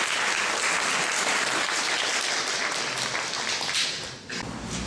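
Audience applauding, many hands clapping together; the applause dies away about four seconds in, leaving a few scattered claps.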